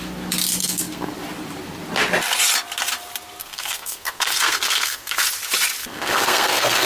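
Cardboard shipping box being opened by hand: a few sharp rips and scrapes of tape and cardboard flaps, then a steady rustling and crinkling of bubble wrap near the end.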